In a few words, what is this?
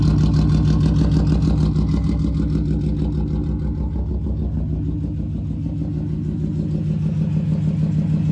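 car exhaust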